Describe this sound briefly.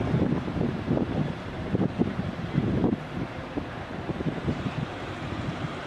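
Outdoor street noise.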